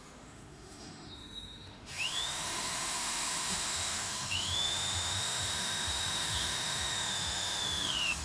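Electric drill running for about six seconds: it spins up about one and a half seconds in, dips briefly in pitch and recovers, holds a steady whine, then winds down near the end.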